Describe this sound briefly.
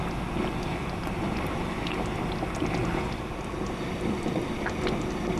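Chicken curry simmering in a pan on a gas hob, stirred with a silicone spatula: a faint steady bubbling with a few small clicks and scrapes of the spatula against the pan.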